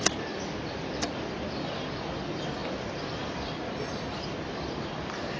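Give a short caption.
Steady outdoor background noise picked up by a smartphone microphone.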